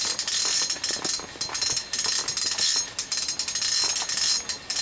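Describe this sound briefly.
Fishing reel on a short ice rod being cranked in stop-start bursts, a dry, rapid clicking and ticking.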